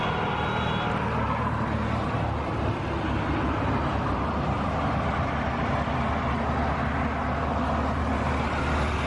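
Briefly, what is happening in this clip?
CASA C-295's two Pratt & Whitney PW127G turboprop engines running at taxi power, a steady propeller drone with a low engine hum as the aircraft rolls slowly.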